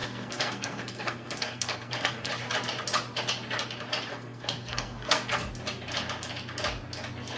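Irregular light clicks and rattles of a hand screwdriver and screws being worked into the back of a flat-screen TV, several a second.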